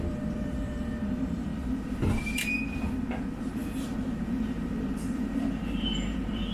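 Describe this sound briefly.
Prague tram running along its track, heard from aboard.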